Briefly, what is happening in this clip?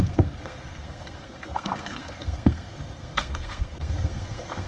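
Kayak paddling on a slow river: paddle blades dipping and splashing with drips falling back into the water over a steady soft rush of moving water. Two sharp knocks.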